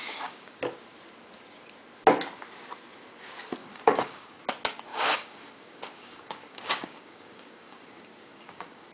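Sealed Bowman baseball card boxes handled on a tabletop: scattered knocks and taps, the loudest about two seconds in, with short rustles of their plastic wrap.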